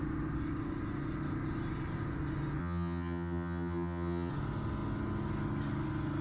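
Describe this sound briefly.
Diesel engines of a tugboat passing close by: a steady low drone over a deep rumble.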